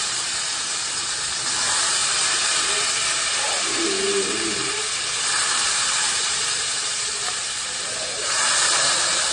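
Hot frying pan with bacon fat sizzling and hissing, the hiss swelling three times as tong-loads of wet pasta go into the pan.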